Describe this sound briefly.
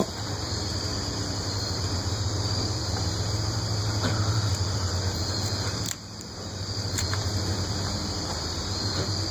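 Hatchet blade chopping Chinese chestnuts on a wooden chopping block, splitting the nuts open.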